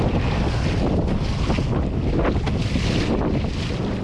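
Strong wind buffeting the microphone, over water splashing and slapping against the hull of a Hobie Outback fishing kayak moving through choppy waves.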